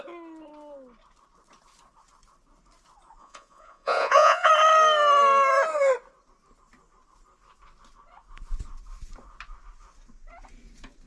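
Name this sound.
rooster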